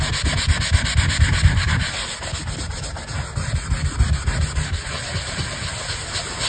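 Abrasive pad rubbed by hand over a steel axe head in quick back-and-forth strokes, about four a second: scuffing a cold-blued finish to even it out.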